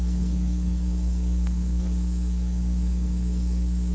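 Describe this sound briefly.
Steady low electrical hum with a faint hiss and no other sound. The film was shot silent, so this is only the background noise of the transfer.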